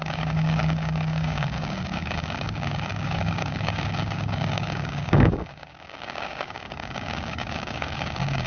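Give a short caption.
Firework fountain (Major League Pyro "Wanna Play a Game") hissing steadily as it sprays sparks.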